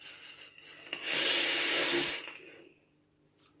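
A long lung hit drawn through a rebuildable dripping atomizer on a vape mod: air hisses through the atomizer's airflow with a faint steady whistle, swells to its loudest for about a second in the middle, then fades away.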